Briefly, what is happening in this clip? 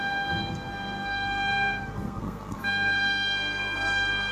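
Vande Bharat Express sounding its horn at speed.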